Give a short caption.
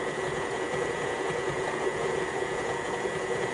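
KitchenAid stand mixer running steadily with its flat beater, mixing flour with warm water and milk into roti dough: a steady motor hum with a faint high whine.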